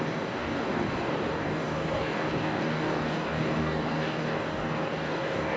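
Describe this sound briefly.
Jet airliner engines running with a steady, loud roar and a few steady whining tones, holding level without rising or fading.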